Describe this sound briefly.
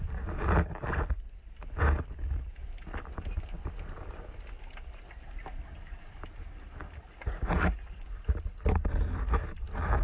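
Underwater sound through a camera's waterproof housing while the diver swims: a low, muffled rumble of water moving past that swells and fades, with scattered clicks and crackles.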